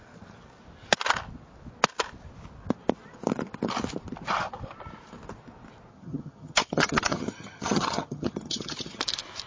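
A rock striking a plastic Casio fx-7700GE graphing calculator on asphalt: several sharp knocks with clatter between them, the loudest about six and a half seconds in, cracking its liquid-crystal screen.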